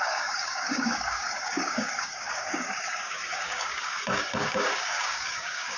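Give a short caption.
Steady rush of running water.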